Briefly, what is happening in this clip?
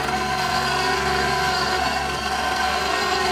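Electric ATV winch running steadily with a constant pitched hum, its motor and gears slowly reeling in steel cable.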